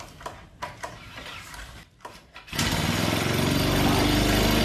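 A few faint clicks and knocks, then about three seconds in the Honda WJR4025 backpack sprayer's small four-stroke engine catches on the pull-start and runs on at a steady idle, throttle at its lowest setting.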